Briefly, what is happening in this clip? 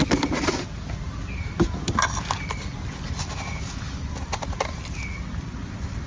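Scattered small clicks and knocks of plastic containers, lids and a spoon being handled during food preparation.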